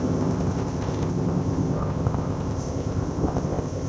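Yamaha YBR250's single-cylinder four-stroke engine running at a steady, even pitch as the motorcycle rides along a dirt track, with a steady high hiss above it.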